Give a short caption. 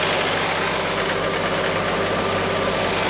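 John Deere 2720 compact tractor's three-cylinder diesel running steadily while its front-mount rotary broom spins through snow with a loud, continuous brushing hiss.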